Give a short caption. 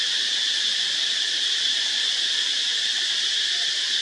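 A steady, high-pitched chorus of insects, an even drone that does not change.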